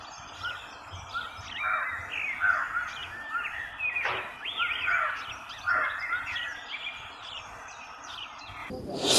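Several songbirds chirping and singing in a quiet countryside outdoor ambience, many short calls with quick pitch glides. Near the end a short, loud whoosh swells up and cuts off.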